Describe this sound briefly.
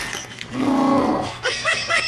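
Yelling and high shrieks at the cold as a bare-skinned man throws himself into deep snow, with the snow crunching and rustling under him.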